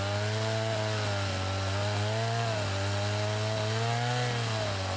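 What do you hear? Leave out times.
Two-stroke Stihl chainsaw running at full throttle as its chain cuts into an oil palm trunk, the engine pitch wavering up and down under the load of the cut.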